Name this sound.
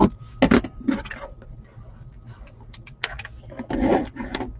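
scissors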